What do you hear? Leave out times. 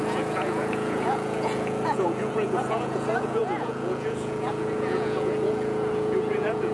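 A small engine running steadily at an even speed, with background voices over it.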